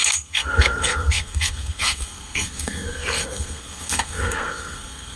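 Small metal and glass parts of a Wismec Reux rebuildable tank atomizer clicking and scraping as they are handled and screwed back together by hand. There is a burst of clicks at the start, then scattered light clicks, with soft breathing close by.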